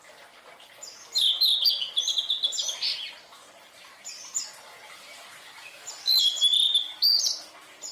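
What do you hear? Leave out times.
Tledekan songbird singing.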